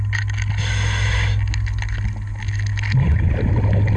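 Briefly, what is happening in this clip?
Diver breathing through an underwater regulator: a short hiss on each inhalation.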